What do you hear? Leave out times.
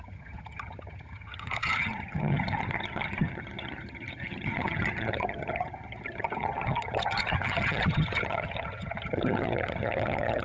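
Underwater sound from a diving camera.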